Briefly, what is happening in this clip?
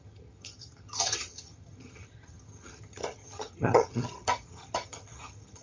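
Krupuk crackers being bitten and chewed: an uneven series of crisp crunches.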